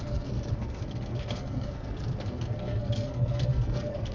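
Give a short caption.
Raindrops pattering on the windshield and roof of a moving car, heard from inside the cabin, many small irregular ticks over a steady low hum of engine and tyres.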